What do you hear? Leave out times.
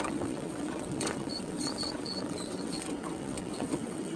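A 4x4's engine idling steadily, heard from inside the cabin.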